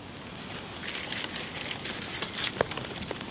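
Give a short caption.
Small fire of papery bark tinder crackling and snapping as it catches.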